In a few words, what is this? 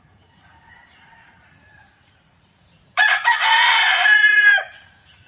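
rooster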